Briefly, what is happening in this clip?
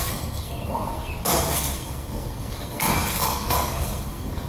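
Hydraulic ram pump clacking as its waste valve slams shut on each water-hammer cycle.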